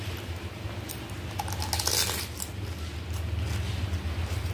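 A crisp fuchka (panipuri) shell dipped into spiced water in a glass bowl and eaten, with a crackly crunch about two seconds in and small clinks and drips, over a steady low hum.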